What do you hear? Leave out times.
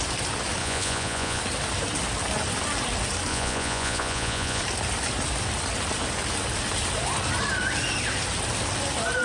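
Steady rain falling, an even unbroken hiss of drops.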